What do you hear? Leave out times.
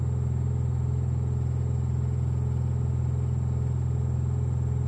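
Hoover Vision HD 7 kg front-loading washing machine spinning a carpet load at high speed: a loud, steady hum from the motor and drum, with a fast, even pulsing underneath.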